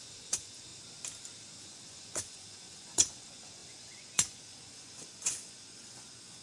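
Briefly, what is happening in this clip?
Undergrowth being pulled up and broken by hand: a scattered series of sharp snaps and rustles, over a steady high hum of insects.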